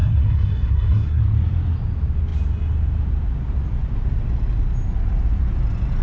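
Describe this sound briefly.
Busy city road traffic: buses and cars running past in a steady low rumble, with a few short car-horn toots.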